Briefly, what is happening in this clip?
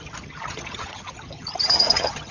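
Shallow water sloshing and splashing around the legs of a person wading.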